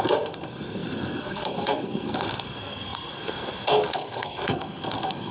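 Long-nosed lighter clicking repeatedly at a two-burner camp stove's burner, about six sharp clicks spaced unevenly, as it is used to light the burner.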